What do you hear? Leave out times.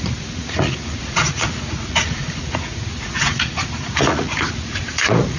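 Apple Watch cardboard box and inserts being handled.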